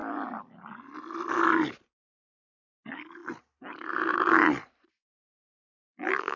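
Loud animal calls in three bouts, each a pitched call with gliding tone that swells louder toward its end, separated by dead silences.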